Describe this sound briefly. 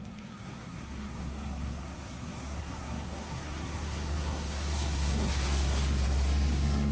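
4x4 vehicles driving through a deep, fast-flowing flooded ford: each engine runs with a low hum while the water rushes and sprays off the wheels.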